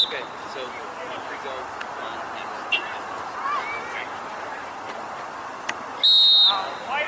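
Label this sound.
whistle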